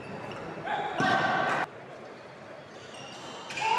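Badminton doubles rally: racket strikes on the shuttlecock and shoe squeaks on the wooden court floor. The loudest moment is a burst of sound from about a second in that cuts off suddenly.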